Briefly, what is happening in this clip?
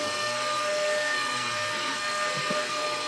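Vacuum cleaner running steadily, a constant motor whine over a rushing air noise.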